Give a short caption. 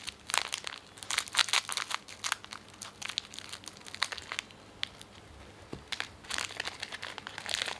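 Plastic biscuit wrapper crinkling and rustling in the hands in bursts with short pauses, as the packet is worked at its sealed end and pulled open.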